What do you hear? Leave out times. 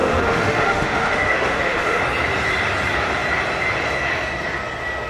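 Railway train passing, its wheels rolling with a broad rumble and steady high-pitched tones riding above it.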